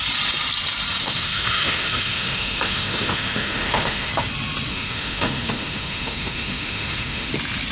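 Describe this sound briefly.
Fat sizzling in a hot metal pan, with a few sharp pops.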